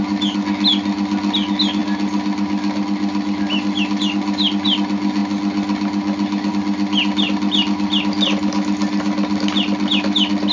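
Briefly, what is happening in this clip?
Ducklings peeping in quick runs of short, high peeps, over a steady low hum.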